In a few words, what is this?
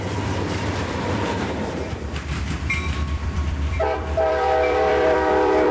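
train horn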